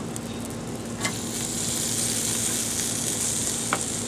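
Chicken wings sizzling on the grate of a Big Green Egg charcoal grill, a steady hiss that grows a little louder about one and a half seconds in. Sharp clicks of tongs against the grate and plate: a loud one at the start and two smaller ones later.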